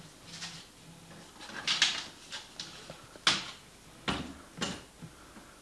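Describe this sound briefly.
A series of irregular light knocks and clicks, about six, over a low steady hum of room noise.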